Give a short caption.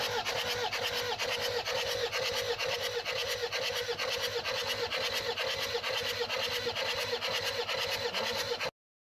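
Starter motor cranking a Toyota 2KD-FTV four-cylinder common-rail diesel with its injectors out of the head, the injectors spraying fuel into the open in a spray test to find the faulty one.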